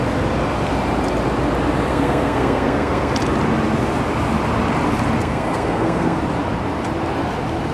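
Steady low rumble and hiss of a running motor vehicle, with a few faint light ticks.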